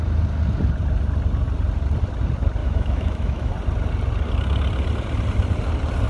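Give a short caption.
A Ferguson TEF20 tractor's four-cylinder diesel engine pulling a plough.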